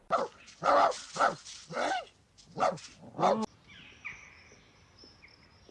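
A dog barking six times in quick succession, about half a second apart, stopping suddenly. After that, birds chirping faintly.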